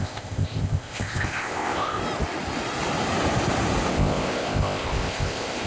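Small ocean waves breaking and washing over the shallows at the shoreline. The surf is a steady rush that is softer for about the first second, then builds and holds.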